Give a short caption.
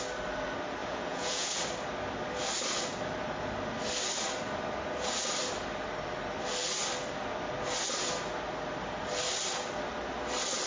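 Machine linear axis driving a test slide back and forth.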